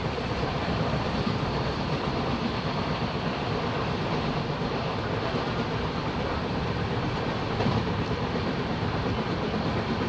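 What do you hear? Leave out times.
Humsafar Express passenger coaches running at speed, heard close up from an open coach door: a steady rumble of wheels on rail with clickety-clack.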